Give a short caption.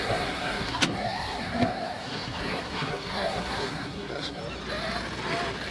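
Axial SCX6 1/6-scale RC rock crawler's electric motor and drivetrain whining as it crawls over rocks, the pitch rising and falling with the throttle, with a few sharp knocks from the chassis and tyres on the rocks.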